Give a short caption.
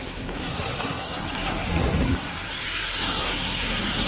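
Subcompact tractor's diesel engine idling steadily.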